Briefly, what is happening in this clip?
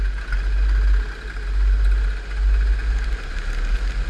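Onboard sound of a racing kart on a wet track.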